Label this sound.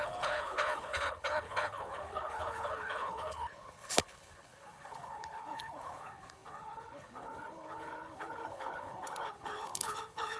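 chicken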